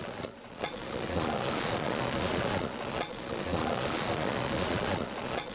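Mini alpine coaster cart running down its metal rails: a steady rattle and rumble of the wheels, growing louder about a second in, with sharp clacks now and then.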